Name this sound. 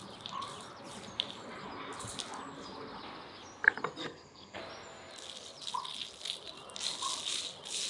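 sprinkling salt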